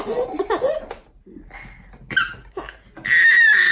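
Baby laughing in short giggling bursts, then, near the end, a loud high-pitched child's squeal.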